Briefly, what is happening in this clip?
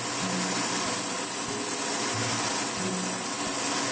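Airbrush spraying with its compressor running.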